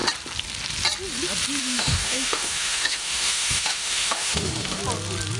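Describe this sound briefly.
Fish and vegetables sizzling in a steel wok while a metal spatula stirs and scrapes them around the pan, with short scraping clicks of the spatula against the metal.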